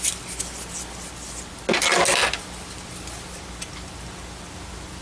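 Hands handling small paper craft pieces on a cutting mat: a few light taps and rustles, then a single louder scraping rattle lasting under a second, about two seconds in.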